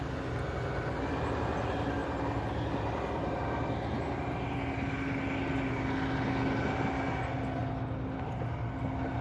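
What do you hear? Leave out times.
Peterbilt 389 semi's Cummins diesel engine running at low revs.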